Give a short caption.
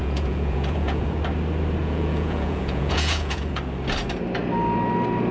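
Bobcat T650 compact track loader's diesel engine running steadily while grading.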